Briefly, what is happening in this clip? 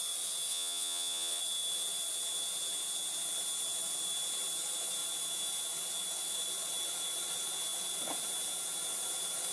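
Band sawmill's blade cutting through a log, driven by its electric motor.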